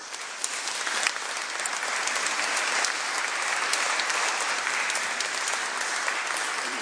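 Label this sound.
audience applause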